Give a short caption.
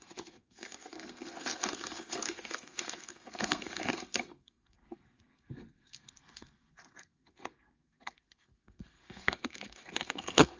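Padded paper mailer being slit open with a pocket knife and torn, the paper tearing and crinkling in four bouts separated by short pauses.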